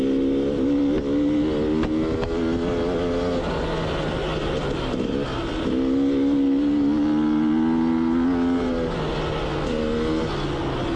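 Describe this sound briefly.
Two-stroke enduro motorcycle engine revving hard and unevenly, its pitch climbing and falling again and again as the throttle is opened and shut.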